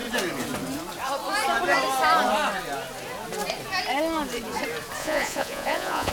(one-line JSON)
{"title": "Crete, Samaria Gorge, rest area - hikers resting", "date": "2012-09-29 13:01:00", "description": "active place, lots of hikers resting, having lunch, kids playing, a hornet trapped in a plastic bottle.", "latitude": "35.29", "longitude": "23.96", "altitude": "341", "timezone": "Europe/Athens"}